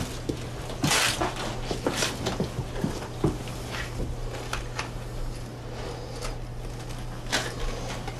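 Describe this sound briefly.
Soft movement and handling noises: scattered light knocks, clicks and short rustles of clothing and shuffling feet.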